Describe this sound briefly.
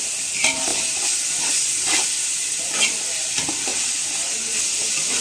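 Chopped vegetables sizzling as they fry in oil in a metal pot, with a steady hiss, while a metal slotted spoon stirs them, scraping and clicking against the pot many times.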